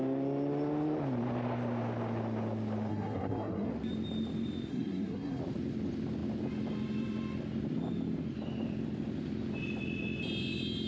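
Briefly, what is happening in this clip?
Kawasaki Z800 inline-four engine under way.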